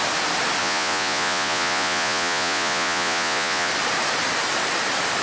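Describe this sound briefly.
A rocky river rushing over stones: a steady, even sound of running water that does not change.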